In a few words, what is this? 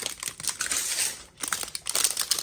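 plastic packaging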